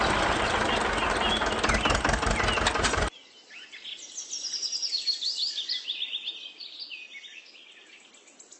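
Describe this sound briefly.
Birds chirping.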